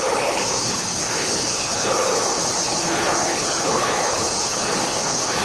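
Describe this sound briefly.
Backyard ambience: a steady high-pitched hiss with a few short bird calls scattered over it.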